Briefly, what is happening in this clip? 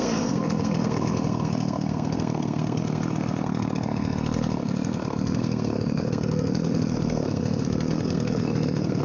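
Freshly rebuilt Stihl MS 381 two-stroke chainsaw engine running without bar or chain.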